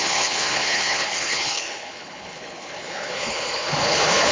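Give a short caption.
A DeWalt DCS365 18V cordless mitre saw cuts through a length of softwood stud timber.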